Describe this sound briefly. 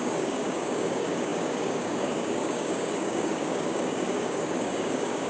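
Small waterfall plunging into a rock pool: a steady rush of falling water. A steady high-pitched drone of cicadas runs over it.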